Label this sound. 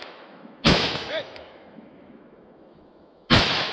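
rifle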